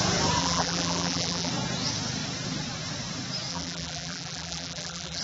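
A low engine rumble fading away as a vehicle moves off, with birds calling over it: a short whistled note about half a second in and brief rising chirps around two and five seconds in, over a steady high hiss.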